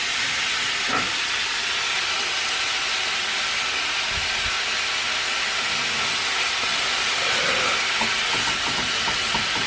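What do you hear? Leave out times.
Ground beef frying with garlic and onion in a little lard in a pan, a steady sizzle.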